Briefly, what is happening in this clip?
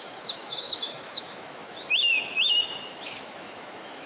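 Birds singing: repeated phrases of quick high chirps and trills separated by short pauses, over a faint steady hiss.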